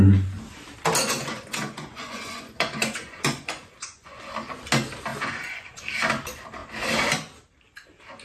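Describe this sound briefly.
Two people eating chicken rice-cake soup: spoons and chopsticks tap and scrape against the bowls in many short clinks, with sips from a spoon.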